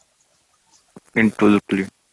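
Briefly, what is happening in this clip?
Silence.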